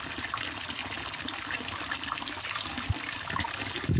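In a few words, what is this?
running water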